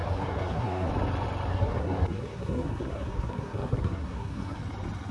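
Motorcycle engine running as the bike is ridden, heard from the pillion seat as a steady rumble; the noise drops a little about one and a half seconds in.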